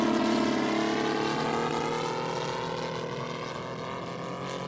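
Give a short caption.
Saito FG-90R3 three-cylinder four-stroke radial engine on a giant-scale RC Ki-43 Oscar flying past.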